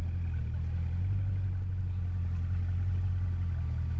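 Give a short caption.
Bugatti Chiron's quad-turbocharged W16 engine idling steadily, a deep even note with no revs.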